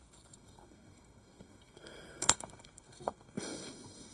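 Small metal hand tools and switch parts handled on a workbench: a sharp click about two and a half seconds in, a lighter click just after, then a short hiss.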